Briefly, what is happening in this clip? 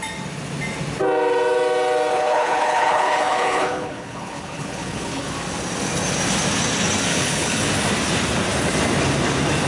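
Freight train locomotive air horn sounding a short blast.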